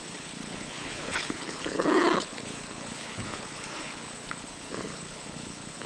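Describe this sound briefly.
Domestic cat purring close to the microphone while kittens nurse, heard as a rhythmic series of breathy pulses, with a few faint clicks.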